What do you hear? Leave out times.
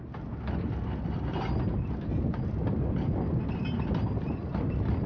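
Narrow-gauge passenger train hauled by the Decauville 0-4-0 steam locomotive Edgar, running along the line and heard from inside a carriage, with wheels clicking over the track.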